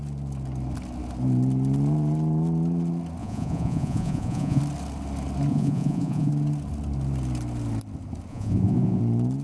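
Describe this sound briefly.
BMW E36 M3's straight-six engine heard from inside the cabin, pulling hard and backing off again several times, its pitch rising on each pull and dropping when the throttle lifts.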